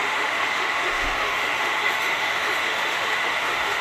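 Model trains running on a layout: a steady rolling rumble of wheels on track with a steady high tone over it.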